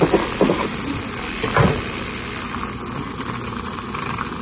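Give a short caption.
Battery-operated handheld milk frother running in heated milk in a glass measuring cup, its small motor making a steady whir.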